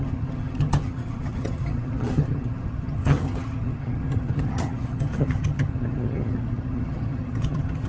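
Computer keyboard keys tapped in slow, irregular single keystrokes, with a faint steady low hum underneath.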